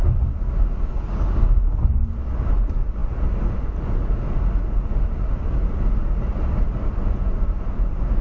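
Steady low road and engine rumble of a car cruising at about 40 mph, heard from inside the cabin.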